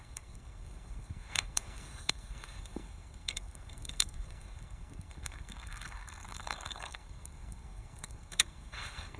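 Open wood campfire crackling, with sharp pops from the burning logs every second or two. A brief rustling hiss comes about six seconds in.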